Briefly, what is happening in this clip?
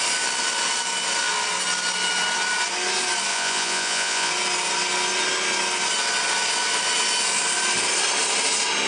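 Table saw running and ripping OSB panels to width, the blade cutting through the board steadily.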